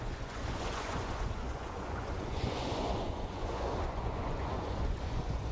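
Sea waves washing against a rocky shore, swelling and easing, with wind rumbling on the microphone.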